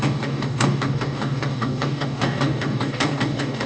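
Steel-string acoustic guitar played alone in an instrumental passage, picked or strummed in a quick, even rhythm over a held low note.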